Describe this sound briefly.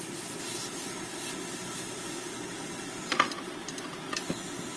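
A wad of paper held in chopsticks rubbing over the inside of a square nonstick tamagoyaki pan, over a steady low hum.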